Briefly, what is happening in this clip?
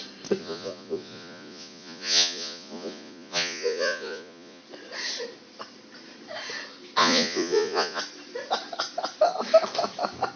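People laughing.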